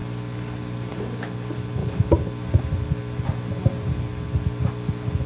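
Steady electrical mains hum from a room's sound system, with scattered faint thumps and clicks from about one and a half seconds in, the handling noise of a microphone that is not working.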